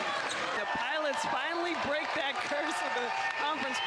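A basketball dribbled on a hardwood court, its bounces heard as sharp knocks a few times, under a voice talking and arena crowd noise.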